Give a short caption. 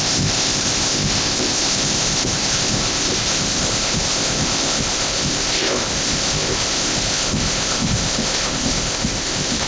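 Heavy rain on a moving vehicle, heard from inside the cabin: a steady hiss of rain and spray with a low rumble beneath.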